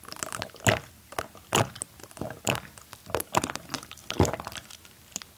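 Close-miked gulping of a drink from a glass mug: repeated wet swallows, about one a second.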